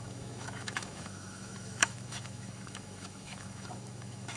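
Cat licking and chewing dried catnip off a tile floor: faint scattered mouth clicks, the sharpest about two seconds in, over a low steady purr.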